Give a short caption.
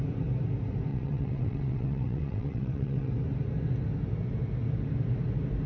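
John Deere CP690 cotton picker running steadily under load while picking, heard from inside the cab: a constant engine and machinery hum.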